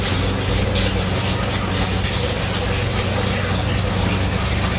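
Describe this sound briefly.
Chip brush stroking and dabbing across a chalk-painted wooden top.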